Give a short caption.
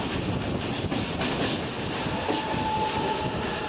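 Mumbai suburban electric local train running on the rails, heard from its open doorway: a steady rumble of wheels and rail noise with a faint steady whine.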